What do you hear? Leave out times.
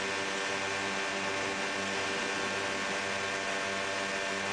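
Quicksilver MX ultralight's two-stroke engine and pusher propeller droning at a steady cruise setting, heard from the open pilot's seat with wind rushing past.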